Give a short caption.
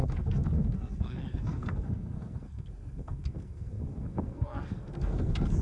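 Steady wind buffeting the camera microphone aboard a small open fishing boat, a continuous low rumble.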